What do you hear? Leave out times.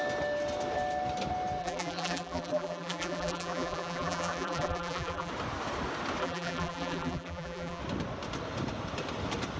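Ride-on miniature park train running along its track, a steady loud noise of the small cars' wheels on the rails.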